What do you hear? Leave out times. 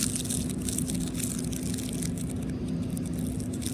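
Crinkling and crackling from a clear object worked in the hands close to the microphone, in irregular bursts, over a steady low hum.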